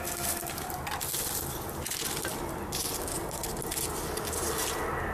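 Metal tongs clicking and scraping as foil-wrapped potatoes are turned in the embers of a wood fire: a scattered run of sharp metallic clicks.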